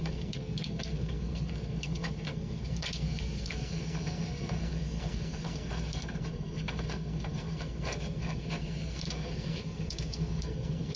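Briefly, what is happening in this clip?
Light clicks and small rattles at irregular intervals from handwork on car wiring, over a steady low hum.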